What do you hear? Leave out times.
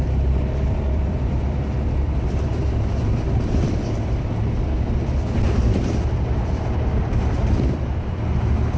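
Scania OmniCity single-deck bus's rear-mounted diesel engine running, heard from inside the passenger saloon as a steady low drone with road noise.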